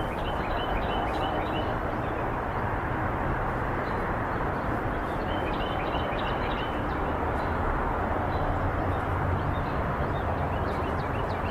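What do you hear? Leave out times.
Steady road-traffic hum.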